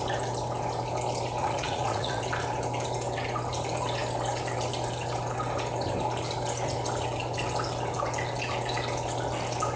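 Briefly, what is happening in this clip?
Aquarium filter running: water trickling and dripping into the tank over a steady low electric hum.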